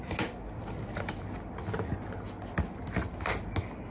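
Cardboard Apple Watch Series 7 box being opened by hand: paper tear strips pulled off and the packaging handled, with a scatter of sharp clicks and rustles, the loudest about three and a half seconds in.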